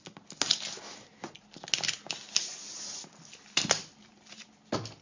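Plastic shrink-wrap film being pierced with a knife and torn off a cardboard box: irregular crackling, crinkling and tearing, with a few sharp snaps, the loudest about three and a half seconds in.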